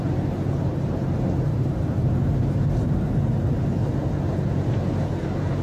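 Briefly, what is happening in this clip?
Steady car engine and tyre noise heard from inside the cabin while driving slowly on a snow-covered road, with a low, even drone.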